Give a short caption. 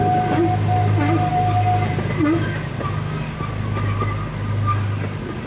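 Zoo train running along its track, a steady low hum from the ride.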